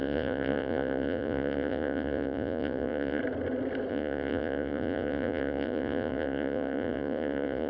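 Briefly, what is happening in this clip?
Steady droning hum and road noise from a bicycle riding along a paved street, picked up by the bike-mounted action camera.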